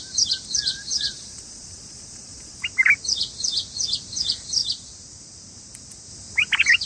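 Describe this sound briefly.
Bulbuls calling at the nest.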